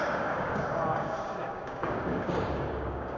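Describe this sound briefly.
Floor hockey play on a gym floor: irregular sharp clacks and knocks of sticks and ball hitting the floor, boards and goal, with players' indistinct shouts, all echoing in a large hall.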